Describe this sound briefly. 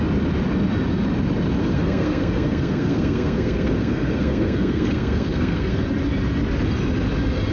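Union Pacific freight train rolling past: a loud, steady rumble of wheels on the rails, with a few faint brief high clicks.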